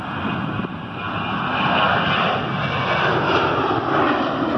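Boeing 737-800's CFM56-7B turbofan engines at takeoff thrust as the airliner climbs out, a broad jet rush growing steadily louder, with faint tones sliding down in pitch.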